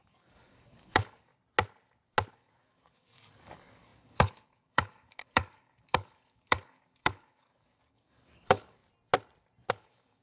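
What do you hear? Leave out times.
A wooden baton strikes the spine of a TOPS El Chete, a quarter-inch-thick 1095 carbon-steel chopper, driving the blade down through a thick, tough log.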